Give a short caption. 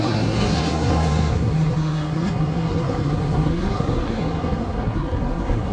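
A 6.7L Cummins turbo-diesel straight-six, heard from inside the cab through a straight-piped 5-inch side-exit exhaust, pulling through the gears of a six-speed manual. Its pitch climbs under load and drops at each of several shifts.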